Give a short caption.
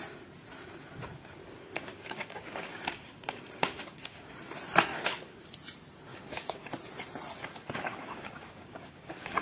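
Fingernails scratching at and peeling a paper seal sticker off a cardboard pizza box, with the box being handled: faint irregular scrapes, rustles and small ticks.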